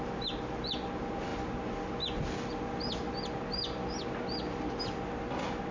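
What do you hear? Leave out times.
Newly hatched chick peeping: a run of about a dozen short, high peeps, each sliding slightly down in pitch, over the steady hum of the incubator.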